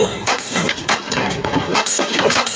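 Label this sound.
pistol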